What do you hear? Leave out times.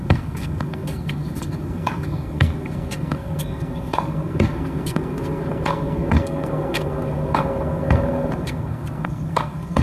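Tennis ball rallied against a practice wall.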